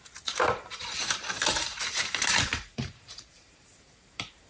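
Paper banknotes rustling and crinkling against a clear plastic binder pocket as they are slid back into a cash envelope, in short scrapes for about two and a half seconds. Near the end comes a single light tap, a stylus touching the tablet screen.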